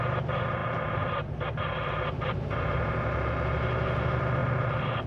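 Kenworth W900L semi truck's diesel engine running steadily at low speed, a constant drone with no change in pitch.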